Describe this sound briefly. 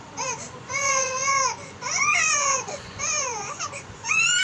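A baby crying: a string of short, high-pitched wailing cries.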